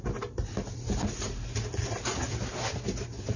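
Large cardboard shipping box being handled and opened: its flaps scrape and knock, giving a string of irregular taps and rustles.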